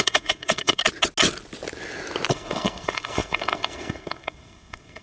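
A ferrocerium fire-starter rod is scraped hard and fast with a knife to throw sparks onto tinder: about a dozen sharp rasping strikes in the first second and a half. Fainter scratching and rustling follow for a few seconds, then it goes quiet.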